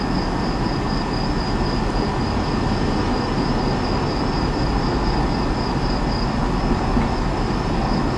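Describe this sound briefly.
Night insects chirping in a steady, rapid pulsing rhythm, high-pitched, over a constant low-pitched background noise.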